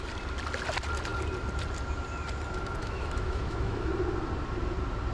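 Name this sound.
fish splashing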